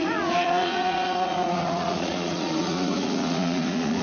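Several 600cc micro sprint cars racing together, their motorcycle engines making overlapping notes at high revs. One engine note drifts lower over the second half as a car backs off.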